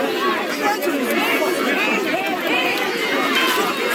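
Many voices of a crowd talking and calling out over one another at a steady level, with no single voice standing out.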